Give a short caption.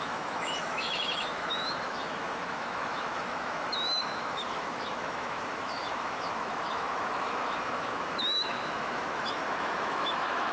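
Killdeer calling.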